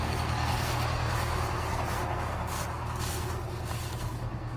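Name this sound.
diesel engine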